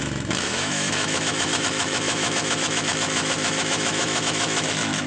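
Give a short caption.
Motorcycle engines run one after another.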